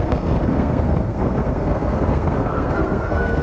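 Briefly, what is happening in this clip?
Heavy wind noise buffeting a helmet-mounted camera microphone on a motorcycle at highway speed, loud and steady.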